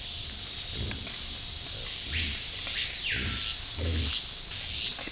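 Peccaries feeding on a forest trail: short low grunts and rooting sounds about once a second, under a steady high hiss of insects. About two and a half seconds in, a high whistle falls in pitch.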